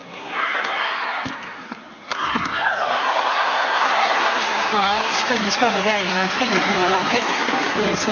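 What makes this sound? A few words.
badminton rally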